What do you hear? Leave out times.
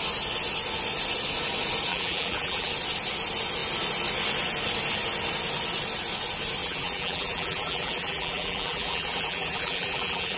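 Vertical band sawmill blade cutting lengthwise through a large teak log, a loud, steady sawing noise over the running machine. The tone shifts abruptly a few times.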